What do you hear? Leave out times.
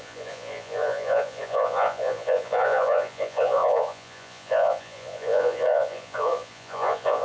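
Speech received over an amateur radio repeater link, with the thin, narrow sound of radio audio from a transceiver's loudspeaker and a steady low hum underneath.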